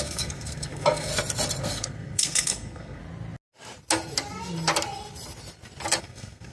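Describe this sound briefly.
A socket wrench ratcheting in runs of quick clicks, with metal clinks of the tool, as the 12 mm bolt on a motorcycle's rear drum-brake rod is undone.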